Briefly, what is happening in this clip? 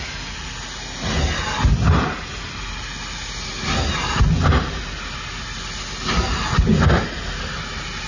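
Hot-water carpet extraction stair tool working a carpeted stair.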